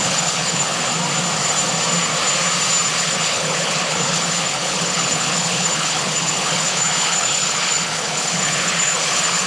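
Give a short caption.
Marine One helicopter running on the ground with its turbine engines at idle: a steady, unbroken rushing noise with a thin, constant high whine.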